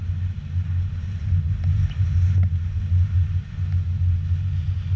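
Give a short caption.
Steady low wind-and-road rumble from a vehicle-mounted action camera moving along a rough, wet dirt road, with frequent short knocks and rattles from bumps.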